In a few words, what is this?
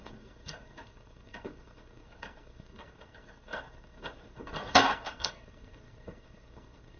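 toy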